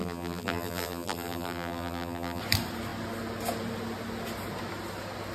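Metal bread tins being set onto a steel rack trolley: a sharp metallic clank about two and a half seconds in and a few lighter knocks, over a steady machine hum.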